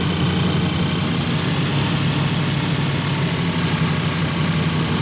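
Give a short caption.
Supercharged 383 cubic-inch small-block Chevy V8, a Weiand 250 blower with two 650 cfm carburettors, idling steadily through open headers.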